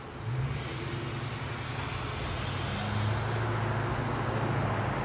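Amtrak Northeast Regional train with an ACS-64 electric locomotive approaching: a steady low hum comes in about half a second in and slowly grows louder, with a faint high whine rising in pitch over the first few seconds.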